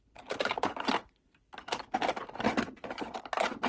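Plastic makeup tubes and pencils clicking and clattering against each other and a clear acrylic drawer organizer as they are put in and arranged. The clicks come in two quick runs, with a short pause about one and a half seconds in.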